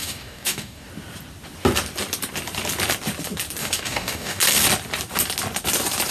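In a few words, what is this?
bubble wrap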